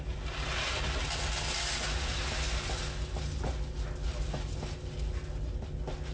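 Dry Minute instant white rice pouring from its cardboard box into a measuring cup: a soft, pattering hiss, strongest from about a half to two seconds in. Underneath is the steady sound of a pot of water boiling on the gas stove.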